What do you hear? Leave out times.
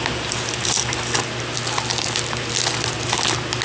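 Plastic snack-packet wrappers crinkling as they are handled, in scattered short crackles and ticks.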